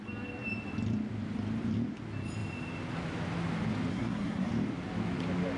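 Busy road traffic close by: cars and motorbikes running past in a steady low engine drone.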